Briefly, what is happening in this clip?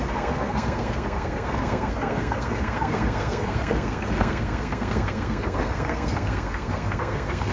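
Steam traction engine running: a steady rumble with a hiss and scattered light clicks.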